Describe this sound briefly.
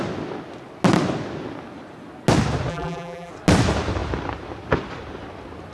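Aerial firework shells bursting overhead.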